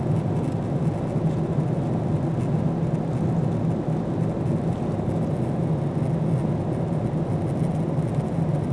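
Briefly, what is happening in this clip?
Steady cabin drone of a Boeing 777 airliner in flight, heard inside the cabin by the window over the wing: engine and airflow noise as an even, unchanging rumble that is strongest in its deep range.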